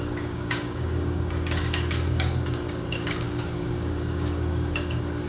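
Handling noise: a run of light clicks and knocks as plastic tubing is fed down through a wooden stool and a plastic jug is set into it, the sharpest knock near the end, over a steady low hum.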